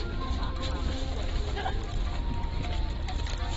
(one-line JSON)
{"title": "Makung Airport, Taiwan - In the cabin", "date": "2014-10-23 19:45:00", "description": "In the cabin", "latitude": "23.56", "longitude": "119.63", "altitude": "30", "timezone": "Asia/Taipei"}